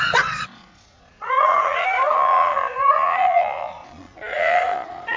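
A dog crying out in fright in several high, wavering bouts, a howling, screaming yowl, as it grapples with a stuffed toy tiger. The cries stop for about a second near the start, then a long cry follows and shorter ones near the end.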